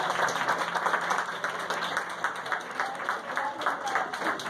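Seated guests applauding, many hands clapping at once; the applause thins toward the end into more separate claps.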